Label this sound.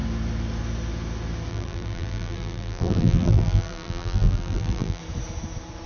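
car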